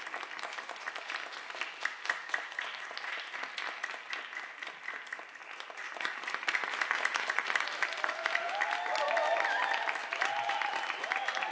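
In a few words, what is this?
audience applause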